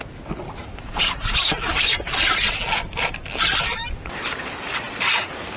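Irregular scratchy rubbing and handling noise as an angler works a spinning rod and reel. A low rumble runs under it and stops about four seconds in.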